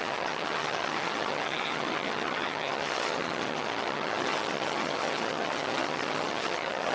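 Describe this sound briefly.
Steady rushing wind noise on the microphone of a camera carried on a moving motorbike, drowning out the engine.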